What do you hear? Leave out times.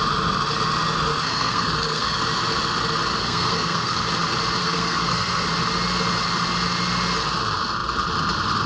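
Countertop blender running, grinding coconut pieces with water into coconut milk.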